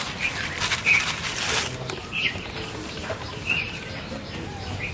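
Plastic bag rustling as flour is scooped out with a cup and poured into a steel plate, with a few short bird chirps in the background.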